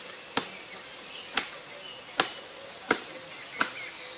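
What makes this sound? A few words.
chopping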